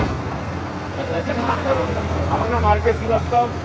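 A man's voice talking, with other voices, over a steady low hum of an engine or traffic.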